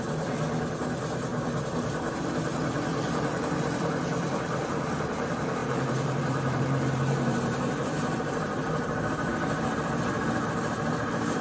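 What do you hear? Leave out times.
Marvel Mark I vertical metal-cutting bandsaw running with no cut: a steady machine hum from its 2 hp motor and drive.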